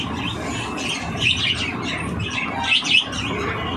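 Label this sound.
parrot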